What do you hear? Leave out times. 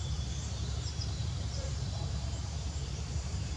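Outdoor ambience.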